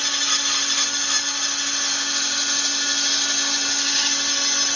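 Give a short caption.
Bandsaw running and cutting through a softwood board: a steady hum from the machine under the hiss of the blade in the wood.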